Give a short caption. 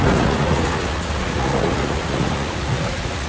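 Steady heavy rain falling.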